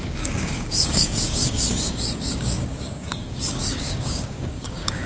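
An insect chirping in quick trains of short high-pitched pulses, about four or five a second. There are two runs of pulses with a pause between them.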